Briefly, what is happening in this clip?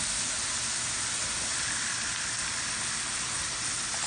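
Battered ivy gourd (tindora) slices deep-frying in hot oil in a small pan: a steady, even sizzle.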